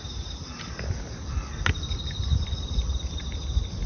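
A steady, rapidly pulsing high insect trill, like a cricket, over a low rumble, with small wet clicks of a cat chewing soft food and one sharp click a little under two seconds in.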